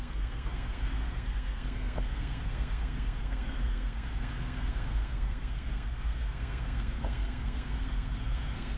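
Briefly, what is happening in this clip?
Toyota LandCruiser 70 Series driving along a dirt bush track, heard from inside the cabin: a steady low engine and tyre rumble.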